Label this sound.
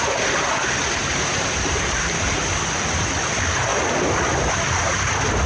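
creek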